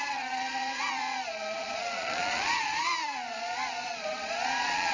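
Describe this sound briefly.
Brushless motors of a 3.5-inch FPV quadcopter (Emax 2004 3000KV) whining, the pitch rising and falling with the throttle.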